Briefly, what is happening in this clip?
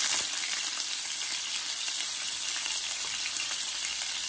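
Raw chicken pieces sizzling in hot oil in a nonstick frying pan as they are browned for brown stew chicken.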